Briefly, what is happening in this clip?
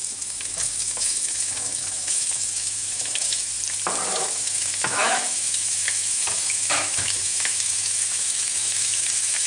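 Julienned carrot, zucchini and onion sizzling in hot vegetable oil in a frying pan: a steady, even frying hiss, the sound of a properly hot pan. A few scattered clatters of utensils against the pan as the vegetables are pushed in and stirred.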